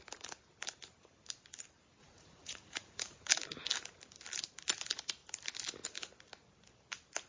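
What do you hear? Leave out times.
Foil wrapper of a Pokémon booster pack crinkling and tearing as it is picked at and pulled open by hand.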